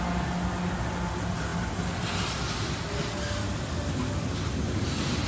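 Diesel-electric locomotives passing with their engines running, giving way about one and a half seconds in to the rumble of empty coal hopper cars rolling by on the rails, with two short spells of brighter hiss from the wheels.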